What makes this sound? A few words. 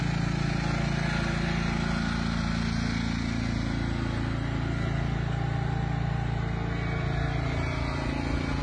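lawn mower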